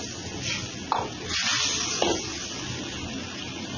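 Garlic chicken gravy in a wok hissing and bubbling steadily, just after cornflour has been added to thicken it. Two short sharp clicks come about a second in and again a second later.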